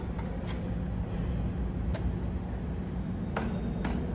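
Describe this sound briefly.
A series of sharp metallic clicks and taps over a steady low hum.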